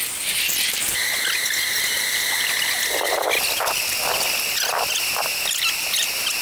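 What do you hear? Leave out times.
A honeybee swarm humming steadily.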